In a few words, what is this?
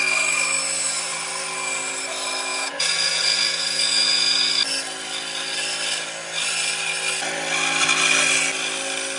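band saw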